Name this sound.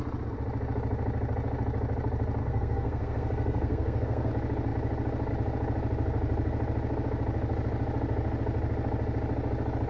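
ATV engine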